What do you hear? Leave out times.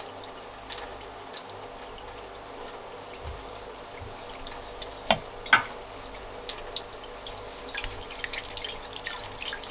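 Gutting and rinsing a saury: sharp knife clicks and scraping on a plastic cutting board.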